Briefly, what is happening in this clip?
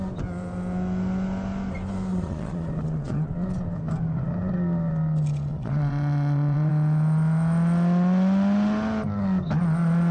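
Turbocharged flat-four engine of a 1999 Subaru Impreza GC8, stroked to 2.2 litres and fitted with equal-length stainless headers and a 76 mm exhaust, heard from inside the cabin while driven hard. The engine note climbs steadily under acceleration and drops sharply at each gear change, several times over.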